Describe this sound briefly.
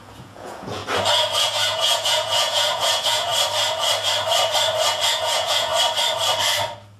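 Quick, even scraping strokes like hand sawing, with a steady ringing tone.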